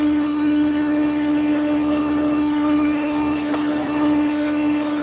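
Hydraulic power unit of a pipe-bending machine running steadily: a constant mechanical hum with one strong mid-pitched tone and its overtones.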